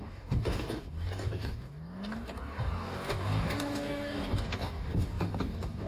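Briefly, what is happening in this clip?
A car engine revving hard.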